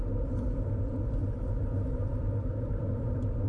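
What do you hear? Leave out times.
Steady low rumble of wind and road noise buffeting a moving camera's microphone while riding, with no distinct events.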